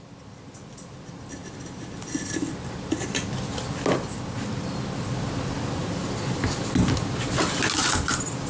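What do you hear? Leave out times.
Scalpel blade scraping and clicking against a camera's metal body casting as glued leatherette is pried off, small scratchy ticks over a steady low hum.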